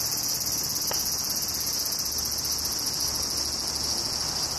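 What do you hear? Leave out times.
Insect chorus chirring steadily and high-pitched.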